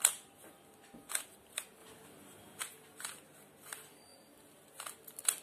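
Stickerless 3x3 Rubik's cube being twisted by hand: a string of short plastic clicks as the layers snap round, about ten in all at an uneven pace.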